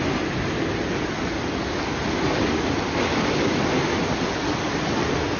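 Sea surf washing steadily against a rocky shore, with wind on the microphone.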